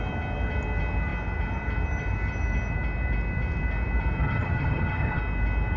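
Union Pacific intermodal freight train approaching: a steady low rumble from its diesel locomotives, with several steady high ringing tones held throughout.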